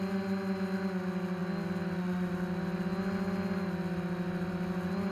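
Hoverthings Flip Sport FPV quadcopter's four electric motors and propellers buzzing steadily at hover, heard up close from the camera mounted on the quad. The pitch wavers and dips slightly a few times as the throttle is corrected.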